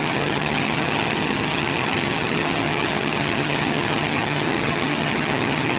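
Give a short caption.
Kaveri river's Hogenakkal Falls pouring over wide rock ledges in heavy, muddy flow: a loud, steady rush of falling water.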